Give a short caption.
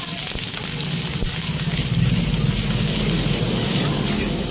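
Minced garlic sizzling in hot oil in a wok, stirred with a metal spatula that clicks and scrapes against the pan.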